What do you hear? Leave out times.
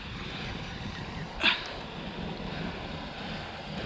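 Wind buffeting the microphone in a steady low rumble.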